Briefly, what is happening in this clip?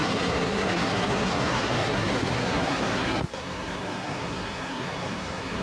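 Steady rushing noise inside a moving bus, from road and running noise.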